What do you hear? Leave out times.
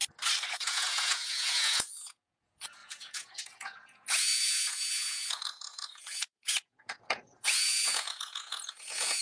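Cordless drill running a hole saw into a square steel tube in short on-off bursts.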